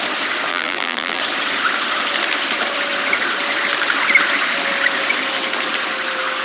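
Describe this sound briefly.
A 5-inch gauge model of a Class 52 Western diesel locomotive running along the track: a steady rushing of wheels on rail, with a faint whine that slowly drops in pitch and a few light clicks from the running gear.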